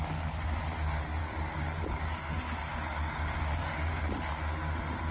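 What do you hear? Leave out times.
Large X1400 industrial multirotor drone hovering, its motors and propellers giving a steady low hum that holds at one pitch.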